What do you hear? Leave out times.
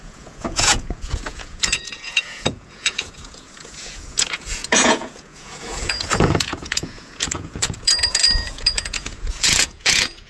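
Irregular metallic clinks and knocks of hand tools and metal parts being handled at an engine's timing-belt tensioner pulley.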